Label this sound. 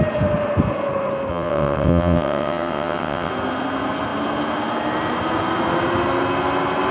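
electric motorbike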